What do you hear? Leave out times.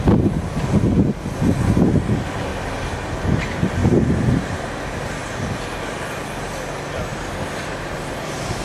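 Midland 4F 0-6-0 steam locomotive running slowly tender-first toward the platform.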